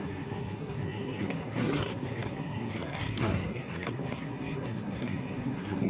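Steady background rumble with a few short crackles and knocks as crispy fried chicken is torn apart and handled in a cardboard takeout box.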